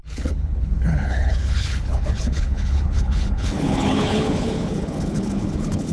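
Tissue wrapped round a screwdriver rubbing and twisting inside the dog-tooth bore of a rear-wheel-steering unit, wiping out old grease, over a steady low rumble.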